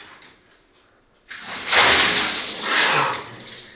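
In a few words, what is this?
water splash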